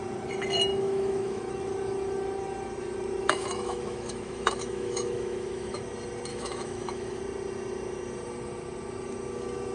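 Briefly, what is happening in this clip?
Hydraulic pump of a CNC press brake humming steadily, with a few sharp clinks of bent steel plate brackets being handled and set against each other.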